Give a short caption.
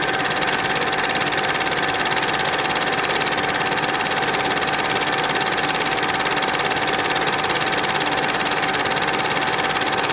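Super 8 film projector running: a steady mechanical whir with a constant tone, unchanging throughout.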